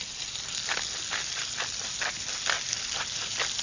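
Sliced zucchini sizzling steadily in bacon drippings in a frying pan. From about a second in, a wooden pepper mill is ground over it in short crunches about twice a second.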